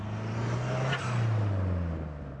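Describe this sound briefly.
2007 Mazdaspeed 3's turbocharged 2.3-litre four-cylinder, fitted with a Cobb short ram intake, accelerating past.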